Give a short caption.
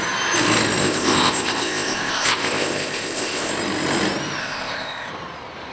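Electric rotary hammer chiselling a groove into a brick wall for wiring, running in bouts.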